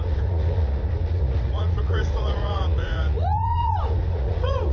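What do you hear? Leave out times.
A steady low rumble runs throughout.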